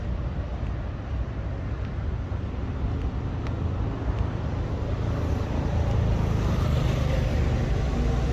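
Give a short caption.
Road traffic going by: a steady low rumble of cars.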